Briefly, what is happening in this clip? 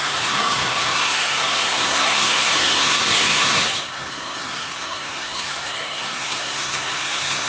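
Roco H0 model of an SBB Re 460 electric locomotive running around the layout with double-deck coaches.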